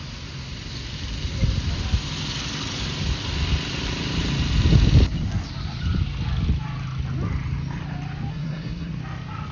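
Motorcycle engine running with wind rushing over the microphone during a ride, growing loudest about halfway. Then there is an abrupt change to a steadier low engine hum.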